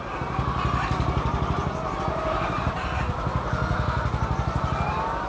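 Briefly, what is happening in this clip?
A small engine running steadily with a fast, even throb, with laying hens clucking softly in their cages over it.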